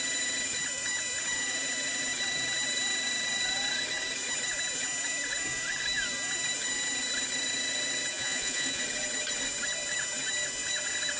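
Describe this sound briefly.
CNC router carving plywood: the spindle's steady high-pitched whine, with lower tones that glide up and down as the axis motors drive the bit through the cut.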